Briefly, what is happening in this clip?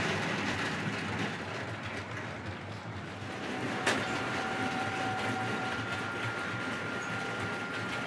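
Model trains running on the layout track.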